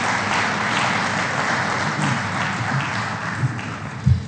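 Audience applause, a steady patter of many hands clapping that thins out toward the end, with a low thump near the end.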